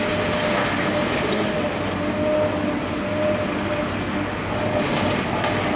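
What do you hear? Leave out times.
Caterpillar demolition excavator working, its engine and hydraulics running steadily with a held drone while the crusher jaws break reinforced concrete, with continual crunching and clattering of falling rubble.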